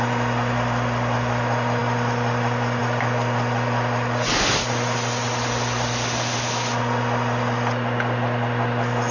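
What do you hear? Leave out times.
Metal lathe running steadily while a wide high-speed-steel form tool cuts into a stainless steel part: a steady hum.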